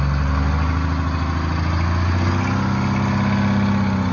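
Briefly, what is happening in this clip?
Detroit Diesel 6-71 two-stroke inline six in an old Kenworth truck, idling loud through an exhaust with a missing connection.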